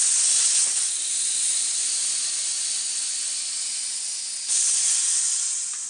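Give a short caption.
Nitrogen holding charge rushing out of a Goodman R-22 condensing unit through its opened service valves with the Schrader cores removed.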